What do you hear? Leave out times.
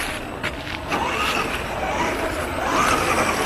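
Electric motors and geared drivetrains of RC scale crawlers whining as they drive over loose rock, the whine rising and falling in pitch with the throttle.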